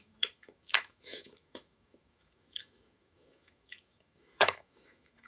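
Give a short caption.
Eating shellfish from a seafood boil: shells cracked and picked apart by hand, with chewing. A scatter of sharp cracks and clicks.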